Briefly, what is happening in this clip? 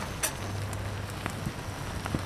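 Mussels and cheese cooking in a metal pan over a wood fire: a low, steady sizzle with the fire's scattered sharp crackles.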